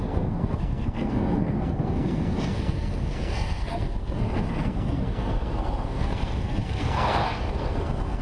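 Steady wind rumble buffeting a GoPro action camera's microphone as it moves downhill with a skier, under the hiss of skis sliding on packed snow. A short higher-pitched sound stands out about seven seconds in.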